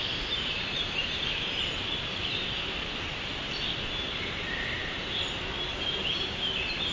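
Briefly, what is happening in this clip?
Songbird chorus, many short overlapping chirps and trills.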